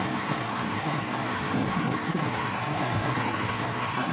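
Idling diesel engines of parked semi trucks running steadily, a low rumble under an even hiss, with a thin steady whine above it.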